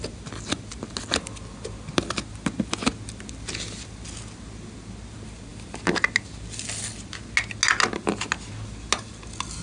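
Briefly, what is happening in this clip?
Hands handling plastic clay containers and soft modelling clay over a glass dish: scattered sharp clicks and short rustling handling sounds.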